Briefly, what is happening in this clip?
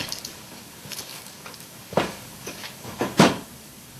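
A few separate knocks and bumps, like a door or cupboard being handled.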